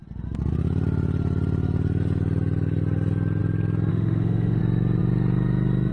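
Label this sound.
motorcycle engine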